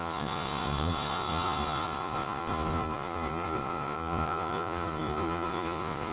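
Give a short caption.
Melbourne trams on street track. First a tram approaches with a steady high whine.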